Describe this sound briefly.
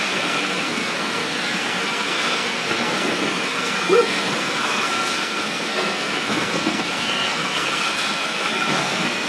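Steady din of a brewery bottling and packaging line, with conveyors and machinery running and a constant high whine over the noise.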